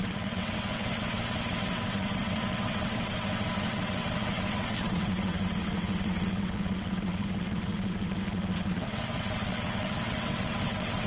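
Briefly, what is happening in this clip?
Mercedes-AMG G63's twin-turbo V8 idling steadily through an Akrapovič Evolution titanium exhaust with its exhaust valves open.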